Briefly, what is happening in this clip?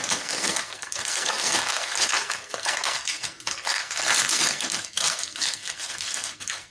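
Baking paper crinkling and rustling as hands fold and wrap it around a piece of dough, in near-continuous crackles broken by a few short pauses.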